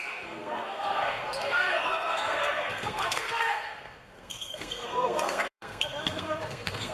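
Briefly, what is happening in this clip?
Basketball game in a gym hall: a ball bouncing on the hardwood floor and players' voices calling out.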